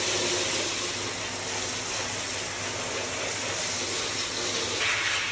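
Shower spray running steadily onto plastic vacuum-cleaner cyclone parts in a bathtub, rinsing off soaked-loose dust and dirt.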